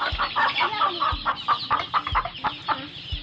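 A flock of young Rhode Island Red chickens clucking and peeping, many short calls overlapping in quick succession, with a soft low thump about once a second underneath.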